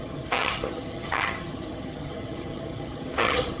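Glass marbles clicking: a marble flicked from the knuckles knocks against target marbles on a cloth-covered table. A few separate sharp clicks, two of them close together near the end.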